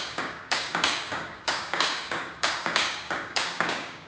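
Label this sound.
table tennis ball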